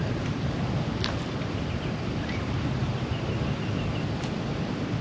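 An Australian magpie foraging in straw mulch: faint rustling and a few sharp ticks as it probes and pecks at the ground, the loudest about a second in. A faint high twitter of a distant bird a little past halfway, over a steady outdoor hiss.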